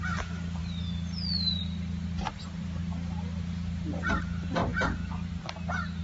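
Backyard poultry calling in short, repeated calls about twice a second, with two high falling whistles and a few soft knocks around the middle.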